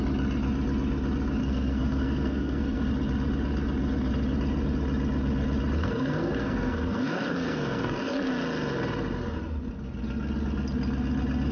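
1990 Chevrolet Corvette C4's V8 idling, heard at the tailpipe, with about three revs a little past the middle before it settles back to a steady idle.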